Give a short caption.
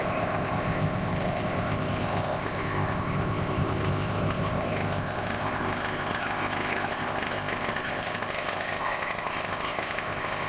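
Passenger train hauled by a CC 201 diesel-electric locomotive.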